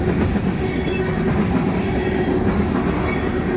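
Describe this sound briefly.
Train of empty railroad tank cars rolling past close by: loud, continuous rumble of steel wheels on rail, with a steady rhythm of clicks as the wheels cross rail joints.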